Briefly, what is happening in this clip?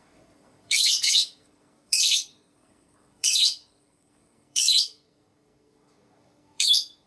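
Fischer's lovebird giving short, shrill calls, about fifteen of them at uneven intervals, a few in quick pairs.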